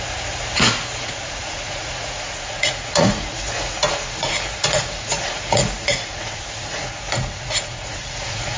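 A spoon stirring spinach, green peas and spices in a stainless steel pot, knocking and scraping against the pot about ten times at irregular intervals, over a steady sizzle of frying.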